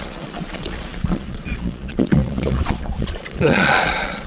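Water splashing and knocking around a plastic kayak while a hooked snapper is brought alongside, with scattered small knocks and one louder splash about three and a half seconds in.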